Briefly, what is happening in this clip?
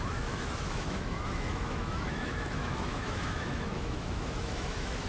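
Film sound of a giant tsunami wave crashing through a street: a loud, dense rush of water over a deep rumble, with people screaming over it.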